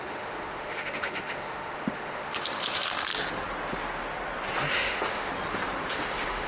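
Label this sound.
clicks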